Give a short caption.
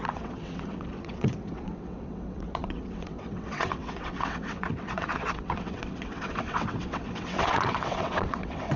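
Biting into and chewing a compressed brick of cornstarch.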